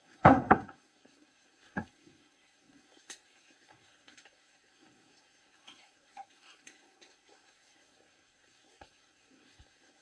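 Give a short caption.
Sawn wooden planks knocking and clattering as they are lifted and set down on a stone floor: a few sharp wooden knocks.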